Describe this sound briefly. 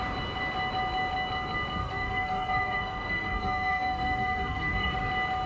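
Dutch level-crossing warning bell ringing continuously while the barriers are down, a steady high ringing made of several tones, over a low rumble.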